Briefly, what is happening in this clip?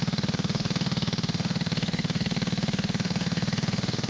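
Predator 212cc single-cylinder four-stroke engine on a pocket bike idling steadily.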